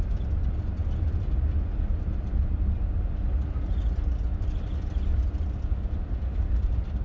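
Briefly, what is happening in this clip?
Steady low rumble on a Boeing 747-400 flight deck during the landing rollout: the wheels rolling on the runway and the engines running as the jet slows after touchdown.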